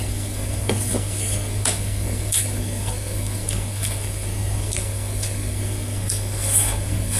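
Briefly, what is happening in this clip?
Chopsticks and a metal spoon clicking against a clay pot of instant noodles while eating.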